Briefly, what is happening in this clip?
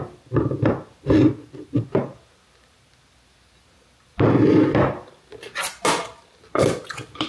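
Knocks and thuds of items being handled and set down in a small room. They come in two bursts.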